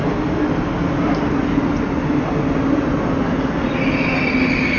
Malmö, Sweden - Malmö station
Waiting for the Öresund train in the Malmö station, and taking the train to Copenhagen.